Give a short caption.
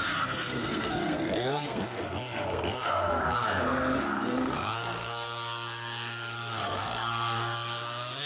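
Small two-stroke engines of gas-powered 1/5-scale RC cars (HPI Baja type), several at once, revving up and down.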